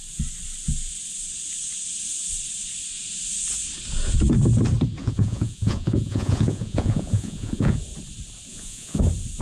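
A steady high-pitched hiss throughout, with a dense run of knocks and clatters from about four seconds in and two more thumps near the end: fishing gear being rummaged through and handled in a kayak.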